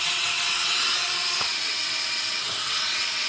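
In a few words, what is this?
electric shaver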